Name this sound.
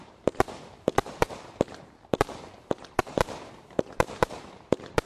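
fireworks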